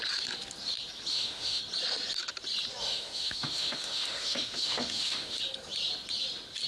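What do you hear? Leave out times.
Light metallic clicks and rattles of a clutch cable's end fittings and bracket being moved by hand.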